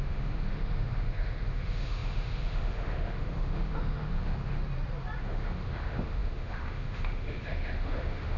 Zhongshan N. Rd., Zhongshan District - Walking on the road
Walking on the road, Traffic Sound, Aircraft traveling through, Binaural recordings, Zoom H4n + Soundman OKM II